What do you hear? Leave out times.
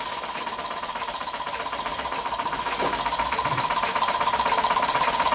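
Scratch-built oscillating-cylinder model steam engine running steadily, its exhaust beating in a quick, even rhythm, over a steady high tone. It grows steadily louder throughout.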